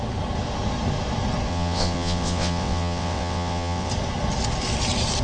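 OCA vacuum laminating machine running with a steady low hum after being switched on. A few metal clinks from the aluminium mould being handled about one and a half seconds in, and a short hiss of air near the end.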